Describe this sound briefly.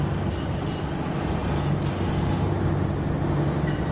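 Steady industrial din of a running steel-melting furnace plant: a constant low hum under a broad rushing noise, with a few brief high metallic rings.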